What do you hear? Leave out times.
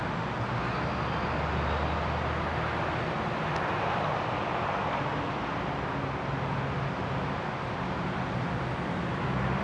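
Gottwald mobile harbour crane's power unit running in a steady drone while it works a clamshell grab.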